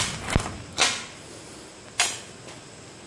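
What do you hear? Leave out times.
Small plastic bags of pen-kit parts crinkling as they are handled.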